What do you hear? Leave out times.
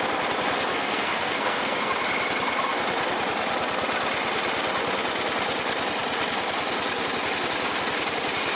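Riding lawn mower engine running steadily as the mower is driven.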